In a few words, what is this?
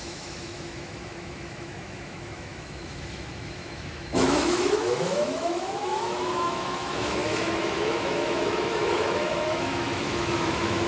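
dryer blower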